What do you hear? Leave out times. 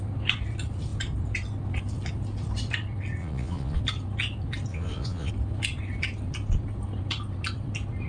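Close-miked sounds of eating rice by hand: chewing with small wet mouth clicks and smacks at an irregular pace, and soft squishes of rice pressed with the fingers on the plate, over a faint steady low hum.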